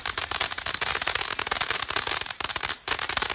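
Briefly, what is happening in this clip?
Jupiter 'Apollo' Italian fountain firework burning, a hissing spray of sparks.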